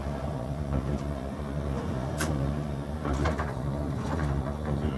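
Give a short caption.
Metro train running on the line, heard from the driver's cab. There is a steady low rumble of wheels on rail.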